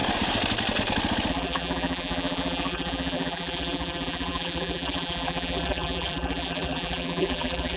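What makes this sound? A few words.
motorcycle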